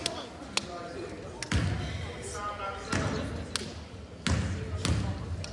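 A basketball bounced on a hardwood gym floor four times, with heavy, echoing thuds, in a free-throw routine at the line. Sharp squeaks or taps and voices are heard around it.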